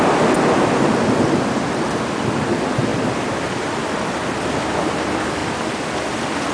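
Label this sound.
thunder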